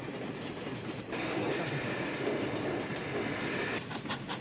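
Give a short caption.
Model train tank wagons rolling along sectional track, their wheels making a rapid, steady clicking over the rail joints. The clatter grows louder and softer in stretches.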